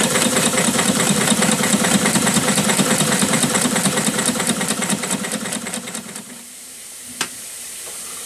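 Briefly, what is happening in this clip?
Weeden No. 34 toy live-steam engine running fast: a rapid, even clatter from its piston and flywheel, with a hiss of steam.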